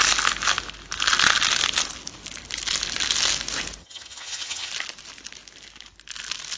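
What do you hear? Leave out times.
Slime being stretched and kneaded by hand.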